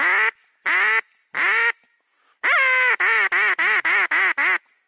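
Loud mallard-type duck quacking. Three single quacks come in the first two seconds, then a longer quack followed by a quick descending run of about seven short quacks, some four a second, in the pattern of a hen mallard's calling.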